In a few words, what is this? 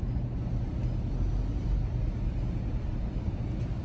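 car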